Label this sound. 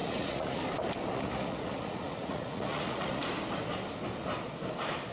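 tram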